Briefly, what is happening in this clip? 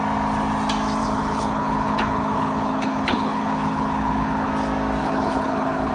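Pressure-washer lance spraying water over a truck's chassis, over a steady machine hum.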